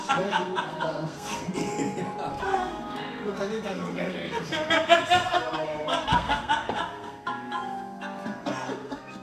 Berlin, Hobrecht- / Bürknerstr. - the city, the country & me: bar people
the city, the country & me: november 3, 2011
Berlin, Germany